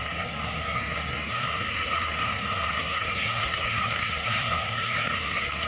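A motorboat's engine running steadily at an even throttle, with a fast low throb and a steady whine over the rush of water.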